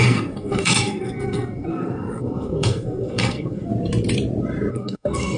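A baking tray knocking and tapping against a plate as a baked cake is turned out of it. There are two sharp knocks in the first second, then lighter scattered clicks and taps as the cake is settled on the plate.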